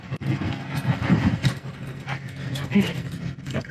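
A dog panting close to the microphone.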